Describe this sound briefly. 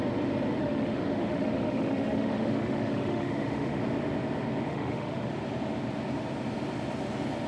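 Mercedes-Benz Citaro Facelift bus's OM 457 hLA straight-six diesel idling steadily while the bus stands still.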